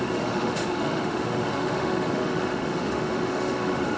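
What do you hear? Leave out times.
Electric arc welding on a steel plate: the arc sizzles steadily over a steady hum.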